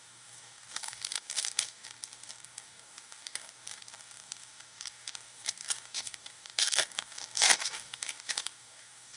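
A 2009 Leaf Certified Football card pack's wrapper being torn open and crinkled by hand. It makes a run of crackles, loudest about six and a half and seven and a half seconds in, then stops.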